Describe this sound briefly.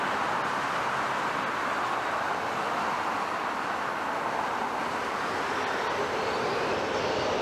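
Embraer E175 regional jet's turbofan engines at taxi power: a steady jet rush.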